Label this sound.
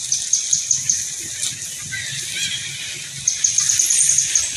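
animal chirping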